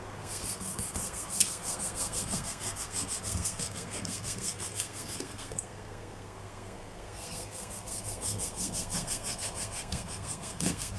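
Kitchen knife sawing through the crust of a freshly baked round loaf in quick back-and-forth strokes, a dry rasping. It comes in two spells of slicing with a short pause between.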